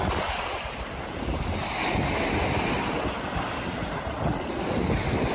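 Small sea waves washing onto a sandy shore, the surf hiss swelling about one and a half seconds in, with wind buffeting the microphone, heaviest at the very start.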